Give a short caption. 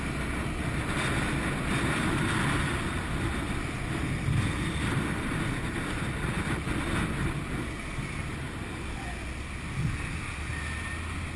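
Wind buffeting a helmet-mounted camera's microphone while riding a 2011 Honda VFR800 VTEC motorcycle, with the V4 engine's steady low drone underneath.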